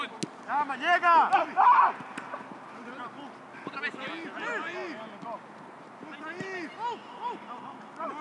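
Footballers' shouts and calls during a fast training game on grass, several voices overlapping. A single sharp thud of a ball being kicked about half a second in.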